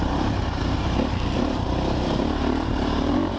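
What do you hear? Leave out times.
Motocross dirt bike engine under race load, revving up and down hard with its pitch rising and falling again and again.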